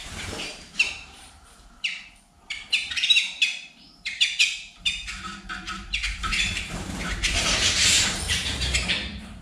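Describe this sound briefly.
Canaries in a flight cage giving short chirps and calls. Several long stretches of loud rustling noise break in between them.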